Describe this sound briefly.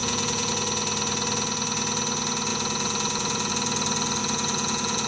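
CRS708D common rail diesel test bench running, its drive motor turning the high-pressure fuel pump under test at a steady speed: an even mechanical whine and hum made of many steady tones.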